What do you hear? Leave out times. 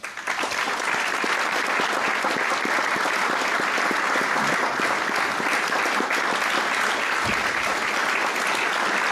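Large audience applauding.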